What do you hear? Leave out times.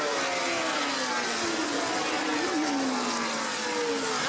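Historic 1970s Formula 1 cars' racing engines passing in quick succession: several engines rev up through the gears with rising notes.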